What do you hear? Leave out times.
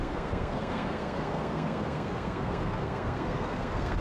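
Big Thompson River flowing steadily over rocks, a continuous even rushing.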